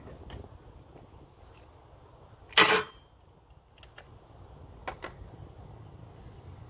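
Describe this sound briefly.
Scattered metallic clinks and knocks of hand tools, sockets and bits being picked up and set down in a plastic tool tray.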